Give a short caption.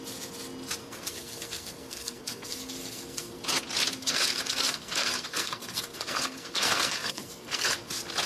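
Plastic cling wrap crinkling and tearing in irregular bursts as avocado halves are wrapped by hand.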